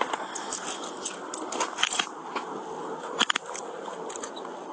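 Scattered sharp metallic clicks and rattles of handcuffs and duty gear being handled, with clothing rubbing close to the body-worn camera. The clicks bunch up about a second in and again past the three-second mark.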